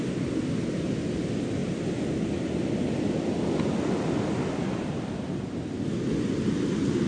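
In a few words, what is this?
wind and surf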